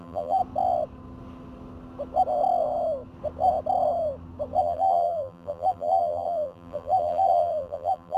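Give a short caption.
Spotted doves cooing.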